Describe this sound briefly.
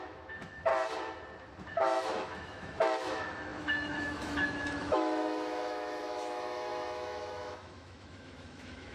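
Horn salute from an Amtrak passenger train led by a Siemens Charger locomotive: a series of long and short blasts on a multi-note air horn.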